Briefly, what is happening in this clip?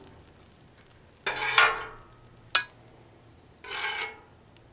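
Metal spatula scraping across a Blackstone flat-top griddle in about five separate strokes.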